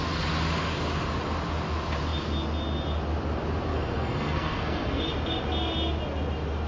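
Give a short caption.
A procession of large diesel farm tractors driving past one after another at close range, their engines a deep, continuous drone.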